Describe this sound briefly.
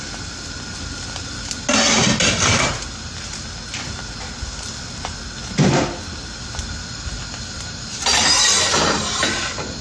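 Kitchen clatter of pots, pans and utensils being handled on a counter.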